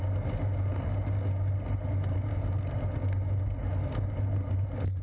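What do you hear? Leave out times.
Steady, loud low rumble of wind buffeting and road vibration picked up by a seat-post-mounted GoPro Hero 2 on a moving bicycle.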